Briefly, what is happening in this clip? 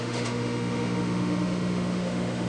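Sewing machine running while stitching the edge of a quilted fabric pot holder: a steady motor hum, with a few short, louder stretches of stitching.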